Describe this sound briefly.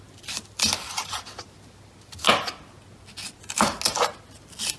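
Kitchen knife slicing a green bell pepper into strips on a wooden cutting board: an irregular run of blade knocks on the board with crisp cutting sounds between, a handful of strokes much louder than the rest.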